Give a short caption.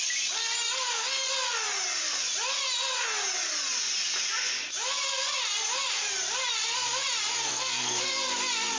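Electric hand planer cutting into a curved wooden rail piece, shaving off wood.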